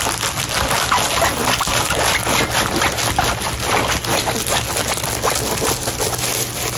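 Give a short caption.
Plastic and paper packaging being handled off to the side, crinkling and rustling in small, irregular crackles.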